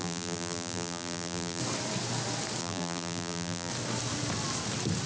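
Korean street toast frying on a hot flat griddle: a steady sizzle, with a few light clicks.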